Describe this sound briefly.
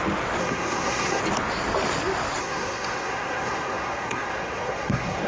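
Open-air football pitch background with a few sharp knocks of a football being kicked.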